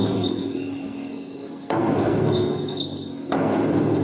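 Large nebuta festival taiko drums struck with long sticks: heavy strikes about one and a half seconds in and again about three seconds in, each ringing out and slowly fading, with the ring of a strike just before still dying away at the start.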